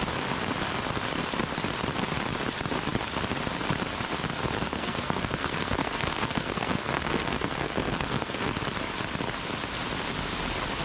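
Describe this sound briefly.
Heavy rain falling steadily, an even wash of noise without a break.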